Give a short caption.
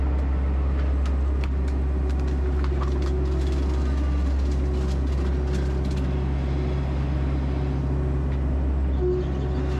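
John Deere 60G compact excavator's diesel engine running steadily at working revs, with the whine of its Baumalight hydraulic brush mulcher head.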